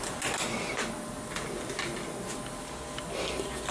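A few faint clicks and light taps over quiet room tone, the loudest in the first second: handling noise as the schematic printout and probe are moved.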